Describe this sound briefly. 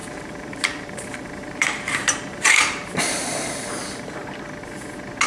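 Sharp metal clicks and clacks from the receiver and bolt of an Erma EMP-35 submachine gun as it is handled and taken apart.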